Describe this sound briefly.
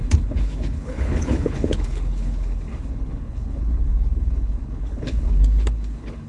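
Jeep Wrangler running at crawling speed over rough off-road ground, heard from inside the cabin.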